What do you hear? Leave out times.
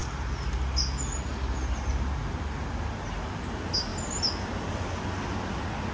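Small birds chirping in the trees.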